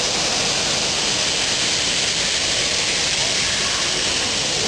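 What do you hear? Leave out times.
Steady background din of a busy exhibition hall: a continuous, even wash of noise with no distinct events standing out.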